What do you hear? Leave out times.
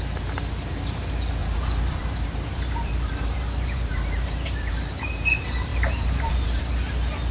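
Outdoor ambience: a low, uneven rumble of wind on the microphone.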